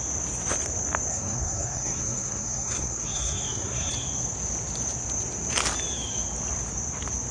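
Steady, high-pitched chorus of insects, crickets, droning without a break, with footsteps crunching through dry leaf litter, one louder step a little past the middle. A few short falling chirps come and go over it.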